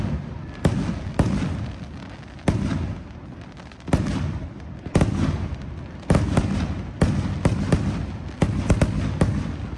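Aerial fireworks shells bursting: about a dozen sharp booms, each trailing off in a rumbling echo, spaced roughly a second apart and coming faster in the second half.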